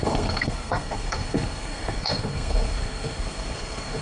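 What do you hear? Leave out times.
Scattered light clicks and knocks of metal steering-linkage parts being handled and fitted against an outboard motor's steering bracket.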